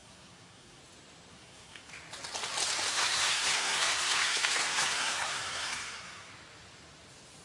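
Arena audience applauding for about four seconds, swelling up quickly and dying away, after a single sharp click.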